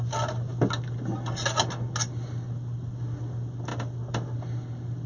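Scattered light metal clicks and rattles as a metal belly band motor mount is handled and loosened by hand, loudest about one and a half seconds in, over a steady low hum.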